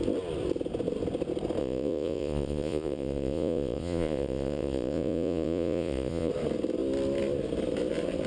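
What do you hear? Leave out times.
Dirt bike engine running under load on a trail ride, its pitch rising and falling with the throttle, with scattered knocks and clatter from riding over rough ground.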